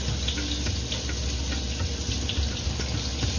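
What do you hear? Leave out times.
Cornmeal-battered catfish frying in hot peanut oil in a stainless steel pan: a steady sizzle.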